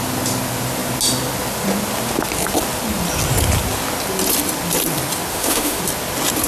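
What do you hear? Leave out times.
A few sharp metallic clicks and clinks, some in quick clusters and one with a short ring after it, from a metal spatula knocking against a steel bowl of soil sample set on a gas stove.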